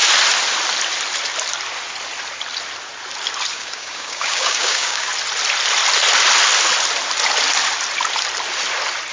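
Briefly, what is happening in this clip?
Small waves washing onto a sandy river bank.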